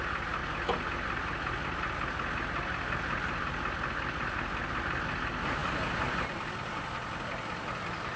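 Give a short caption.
A vehicle engine idling steadily.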